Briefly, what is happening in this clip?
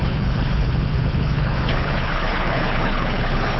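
A large truck engine running steadily at raised speed.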